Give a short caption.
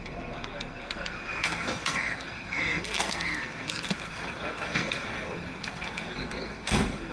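Plastic snack packets and paper banknotes being handled at a shop counter: scattered crinkles and clicks.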